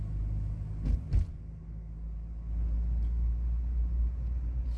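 Car travelling along a road: a steady low engine and road rumble, with two sharp knocks about a second in, after which the rumble settles a little deeper.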